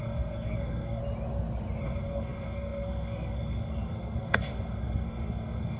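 A golf club strikes the ball once on a low running chip (bump-and-run): a single sharp click about four seconds in, over steady outdoor background noise with faint chirps.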